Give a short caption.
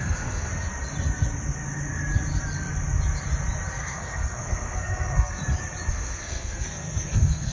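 Roosters crowing.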